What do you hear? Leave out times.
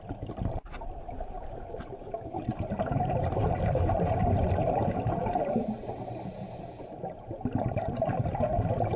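Scuba diver breathing through a regulator underwater.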